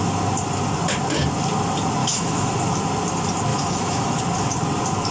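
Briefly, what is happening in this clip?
A cooking utensil clinking and knocking against cookware now and then over a steady background noise. A few sharp knocks are spread through.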